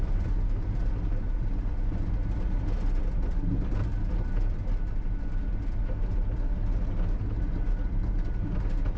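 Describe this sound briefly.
Sany SY35U mini excavator's diesel engine running steadily under working load, with a faint high whine that comes and goes.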